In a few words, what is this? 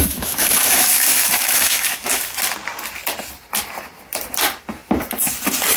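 plastic wrap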